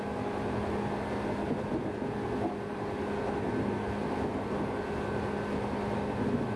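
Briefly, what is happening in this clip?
Running sound inside a JR East 113 series electric multiple unit motor car at a steady speed. A steady whine from the MT54 traction motors and gears sits over the rumble of the wheels on the rails. A flat spot worn on one of the car's wheels adds its knock to the running noise.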